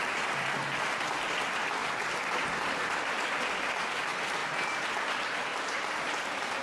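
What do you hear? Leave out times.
Concert audience applauding, a dense steady clapping that eases slightly over the half minute.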